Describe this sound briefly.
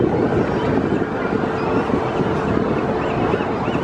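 Giant Dipper wooden roller coaster train running along its wooden track: a steady, loud rush of wheels on rails.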